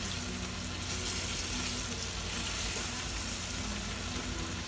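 Flour-coated beef cube steaks frying in hot oil in a skillet: a steady sizzle that gets a little louder about a second in as the steaks are turned over with a fork to cook the second side.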